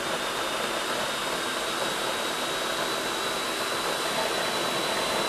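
Electric food processor running at full speed, puréeing black beans and tahini into hummus: a steady motor whine over the churning of the thick paste.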